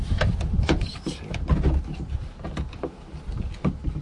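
Hands working a jet ski's plastic coolant expansion bottle and rubber hoses: a run of irregular clicks, knocks and rubbing over a low rumble.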